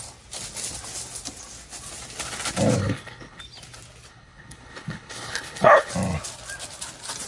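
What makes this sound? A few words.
dog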